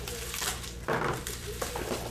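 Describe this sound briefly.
Light clatter and knocks from cards and hard plastic card holders being handled on a table.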